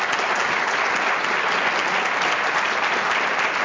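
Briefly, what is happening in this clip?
An audience breaks into applause, many hands clapping together.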